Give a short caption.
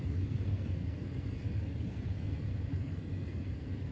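Florida East Coast Railway intermodal freight train rolling past.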